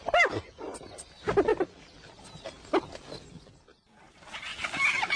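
Spotted hyena calling: a string of short yelping calls, each bending up and then down in pitch, spaced about a second apart, with a quicker run of calls near the end.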